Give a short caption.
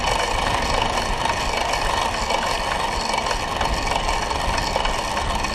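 Steady wind and tyre noise from a bicycle ride, heard through a rider-mounted action camera.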